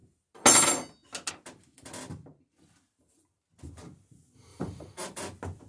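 Wooden centerboard being shifted by hand against the dory's timbers: irregular wooden knocks and scrapes, the loudest a squeaky scrape about half a second in, then another run of knocks and rubbing from about three and a half seconds in.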